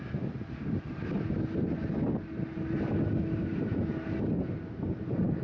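Wind buffeting the microphone, with the distant whine of a twin-engine jet airliner's turbofans rolling on the runway. The whine comes up about a second in and fades a few seconds later.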